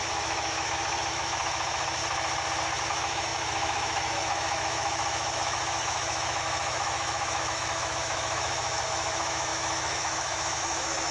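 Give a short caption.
Sawmill machinery running steadily, a loud, even mechanical drone with a high hiss, from the band saw rig standing idle between cuts.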